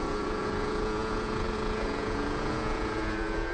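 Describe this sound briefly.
Motorcycle engine heard from the rider's seat while riding.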